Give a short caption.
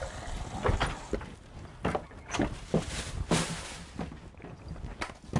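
Scattered knocks and clatter of people moving about a kitchen: the back door opening, footsteps and a glass being handled.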